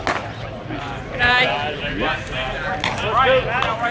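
One sharp crack of a baseball at home plate about a third of a second in, with a fainter click about three seconds in, amid players and spectators calling out.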